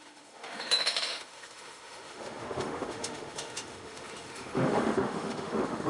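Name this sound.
thunderstorm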